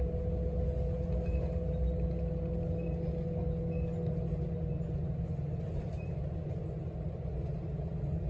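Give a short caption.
Articulated city bus riding, heard from beside the articulation joint: a steady low rumble with a thin, drawn-out squeal that comes and goes. The squeal is the noise fault of the bendy section.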